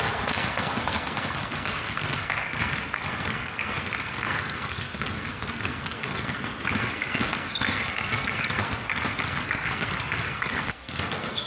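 Several basketballs being dribbled at once, a dense, continuous patter of bounces on a gym floor, with a few short high sneaker squeaks.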